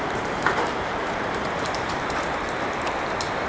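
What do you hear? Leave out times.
Steady hiss of rain falling, with scattered light ticks throughout.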